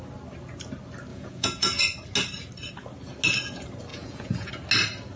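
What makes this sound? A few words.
tableware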